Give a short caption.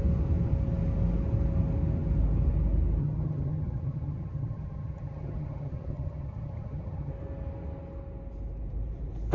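Deep, steady rumble of a ferry heard from inside a passenger deck during a storm crossing.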